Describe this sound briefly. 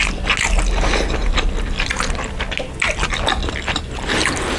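Close-miked eating of chicken curry and rice by hand: wet chewing, lip smacks and quick mouth clicks, with some crunchier bites.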